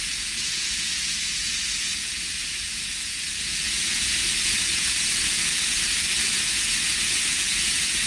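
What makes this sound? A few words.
noise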